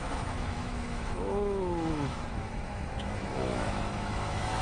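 Single-cylinder sport motorcycle engine running under way over a steady low rushing noise. About one and a half seconds in, the revs drop in a long downward glide, then briefly rise and fall again near four seconds.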